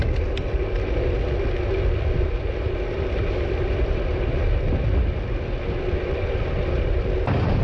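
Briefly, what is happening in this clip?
Wind rushing over a handlebar-mounted camera's microphone as a road bike rolls at speed.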